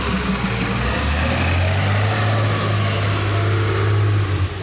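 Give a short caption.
Natural-gas Autocar ACX garbage truck engine pulling the truck along, its note rising and falling.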